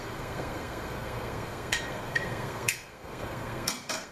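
Sharp metallic clinks and taps, about six in a few seconds, as tools and metal parts are handled on an aluminium automatic-transmission case, over a steady low shop hum.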